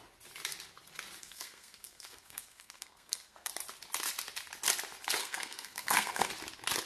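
Plastic wrapper of a 2012 Topps Gypsy Queen baseball card pack crinkling as it is gripped at its crimped seal and pulled open. The crackles are irregular and grow louder after about three and a half seconds.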